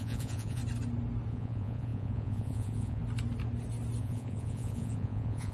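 A steady low hum throughout, with the soft scratching of a round paintbrush stroking acrylic paint onto a stretched canvas.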